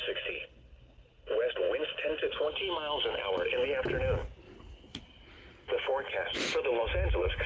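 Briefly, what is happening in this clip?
Weather radio broadcast: a voice reading a weather forecast through a small radio's speaker, thin and narrow-sounding, in phrases with short pauses.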